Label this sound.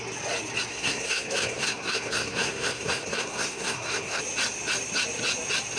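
hand tool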